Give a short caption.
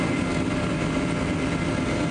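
Boeing 737's CFM56 jet engines heard from inside the passenger cabin as the plane rolls along the ground.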